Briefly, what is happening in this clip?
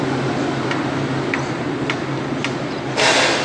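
Steady low machine hum.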